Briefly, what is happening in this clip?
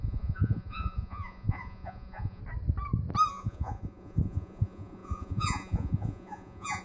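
Three-week-old bulldog puppies whimpering and squeaking.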